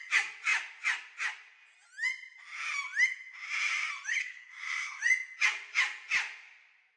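Umbrella cockatoo screeching in a rapid series of short, harsh calls, each rising in pitch, about two or three a second, breaking off about seven seconds in.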